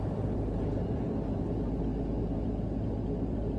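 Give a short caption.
Cabin noise of a Bombardier Dash 8 Q300 rolling out on the runway after landing.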